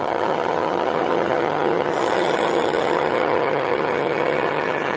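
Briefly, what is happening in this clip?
Class 390 Pendolino electric train rolling slowly alongside the platform and slowing almost to a stop, with a steady hum.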